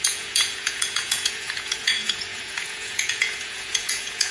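Metal spoon stirring cornstarch into water in a small drinking glass, clinking irregularly against the glass, over a faint steady hum.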